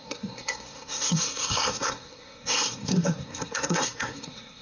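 Trading cards and pack wrappers handled by hand: soft scraping and rustling in short scattered bursts, with a few light ticks.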